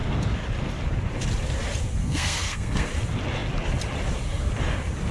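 Wind buffeting an action camera's microphone during a fast mountain-bike descent, mixed with tyre noise over the wet trail. A brief louder hiss comes about two and a half seconds in.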